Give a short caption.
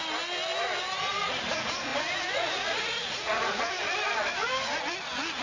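Several radio-controlled off-road racing buggies running together, their motors repeatedly rising and falling in pitch as they accelerate and slow through the corners, with people talking in the background.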